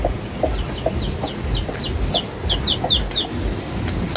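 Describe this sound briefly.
Chickens clucking in a string of short repeated notes.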